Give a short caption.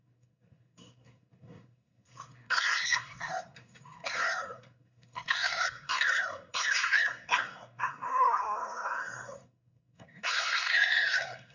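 Husky puppy crying to be let out of its pen: a run of high, wavering whines and yips in short groups.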